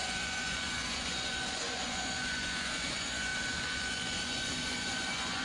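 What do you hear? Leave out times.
Perun MKS 1000 electric multi-blade circular saw ripping a 110 mm cant into boards under load.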